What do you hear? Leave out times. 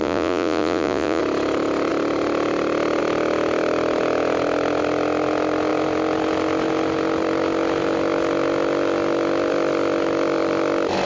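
Racing kart engine at full throttle, heard onboard.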